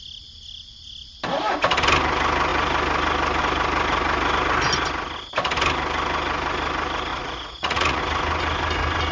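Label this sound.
tractor engine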